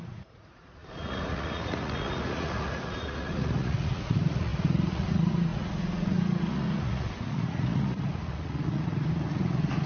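Motorcycle engine running as it rides through a flooded street, with a steady hiss of water being churned up. The engine note comes in strongly about three and a half seconds in.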